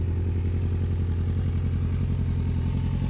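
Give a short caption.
Kawasaki Z1000 inline-four engine, swapped into a Yamaha Raptor 700 quad, idling steadily through its aftermarket silencer.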